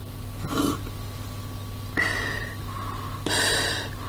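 Three breaths through a gas mask, about a second and a half apart. Each is a short rush of air, and two of them carry a steady high tone.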